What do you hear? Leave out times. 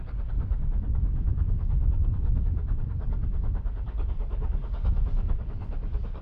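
Steam locomotive hauling a train past.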